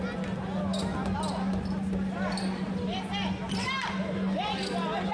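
A basketball bouncing on a hardwood gym court during a game, among voices from the crowd and players and sharp court noises, over a steady low hum.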